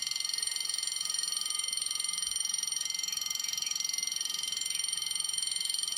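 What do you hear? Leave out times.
Level-crossing warning bells ringing loudly and rapidly, signalling an approaching train.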